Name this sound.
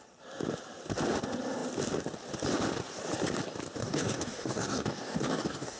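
footsteps in snow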